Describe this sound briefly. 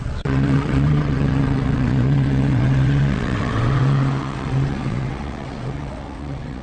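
Street traffic: a steady low rumble.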